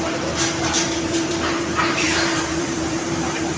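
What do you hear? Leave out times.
Plywood mill machinery running with a steady hum, broken by a few short knocks and clatters.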